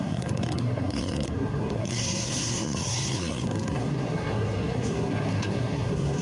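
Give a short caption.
Boat motor running steadily at low speed under wind on the microphone and the wash of a choppy sea.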